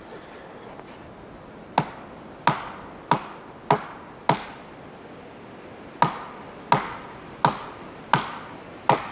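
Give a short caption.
Wood being struck by a hand tool over and over.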